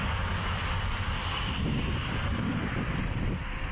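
Steady rush of wind over the microphone of a camera carried on a moving bicycle, with an uneven low buffeting.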